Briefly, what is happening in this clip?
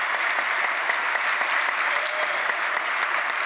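Large audience applauding.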